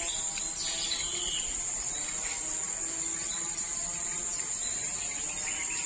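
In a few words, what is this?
insects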